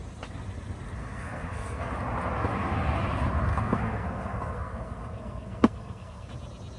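A car passing by, its noise swelling and fading over about four seconds, then a sharp tap about five and a half seconds in and a fainter one a moment later.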